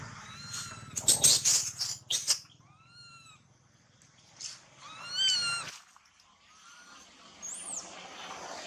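Baby macaque giving short, high-pitched cries that rise and fall, several in a row, the whimpering of an injured infant. A burst of loud crackling clicks comes about one and a half seconds in.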